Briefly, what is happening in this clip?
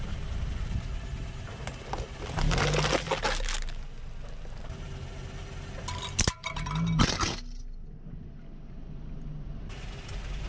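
A car tyre rolling slowly over brittle objects such as dry pasta shells and plastic cutlery, crushing them in about seven separate bursts of cracking and crunching. A steady low rumble from the car runs underneath.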